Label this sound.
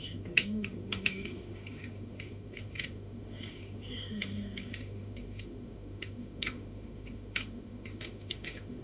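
plastic pieces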